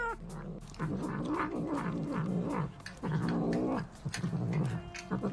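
A cat gives one long, rising meow, then makes low, wavering growling grumbles in bursts while eating, with sharp clicks among them.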